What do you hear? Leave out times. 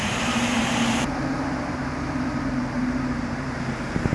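Loaded cargo trucks' diesel engines labouring up a hill bend.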